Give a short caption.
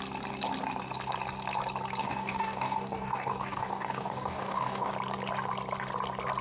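Small battery-powered electric water-jug pump (GSF foldable gallon pump) humming steadily as it pumps drinking water out of a gallon bottle, with water splashing from its spout into a plastic container and growing louder over time.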